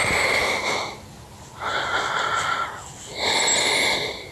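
A person breathing audibly close to the microphone: three breaths, each about a second long.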